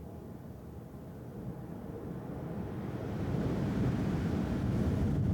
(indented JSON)
{
  "title": "Ana'ana Point, Tamakautoga, Niue - Ana'ana Point Blowhole",
  "date": "2012-06-14 20:00:00",
  "latitude": "-19.09",
  "longitude": "-169.94",
  "altitude": "21",
  "timezone": "Pacific/Niue"
}